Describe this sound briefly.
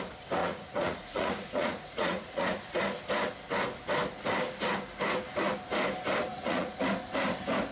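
Small steam tank locomotive pulling away from a standstill.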